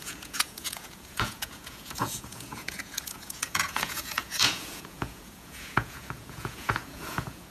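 Thin clear plastic chocolate-bar mould being flexed and peeled off a set chocolate bar, giving irregular crackles and clicks as the chocolate releases, the loudest a little past four seconds in.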